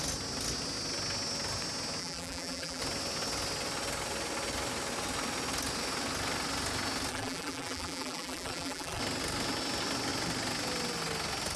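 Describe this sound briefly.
Diesel engines of a JCB 3DX backhoe loader and a Mahindra 575 DI tractor running steadily at close range.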